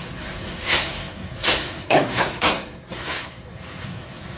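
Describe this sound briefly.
A pan of patties and vegetables simmering in broth on a gas hob, with a steady low hum.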